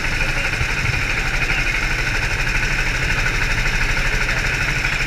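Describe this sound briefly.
Go-kart engine running, heard from a camera mounted on the kart itself.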